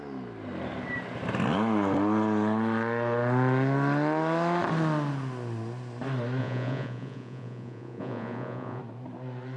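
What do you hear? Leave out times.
A Ford Sierra rally car's engine pulling hard up a twisting hill climb, its revs climbing and falling again and again through gear changes and lifts for the bends.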